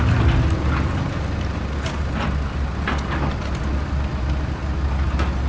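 Plastic Bruder toy trucks handled and pushed along, with a few short clicks and knocks, over a low steady rumble.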